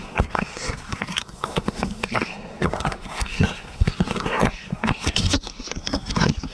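Handling noise from an action camera being turned over in the hands: a rapid, irregular run of clicks, knocks and rubbing against the housing.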